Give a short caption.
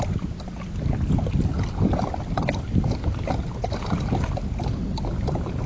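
Kayak paddle strokes: the paddle blades dip and splash in the water, with water dripping off them, over a steady low rumble.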